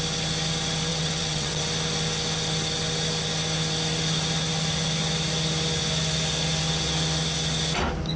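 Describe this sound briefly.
Tow truck engine running steadily, powering the wrecker's hydraulic winch.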